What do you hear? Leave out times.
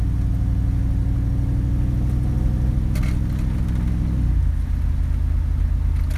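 Truck's V8-style exhaust, straight-through with dual X-pipes and no resonators, heard from inside the cab as the truck pulls away and cruises at low speed under light throttle.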